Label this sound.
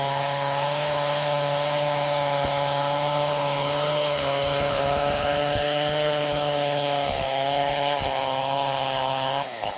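chainsaw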